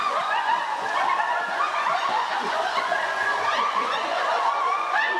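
A group of people laughing and shouting over one another in high voices while splashing through shallow pool water, with the hiss and slap of the splashing underneath.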